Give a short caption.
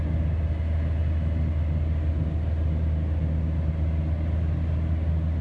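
SOCATA TB200's four-cylinder Lycoming piston engine and propeller running steadily, heard from inside the cockpit on approach to land.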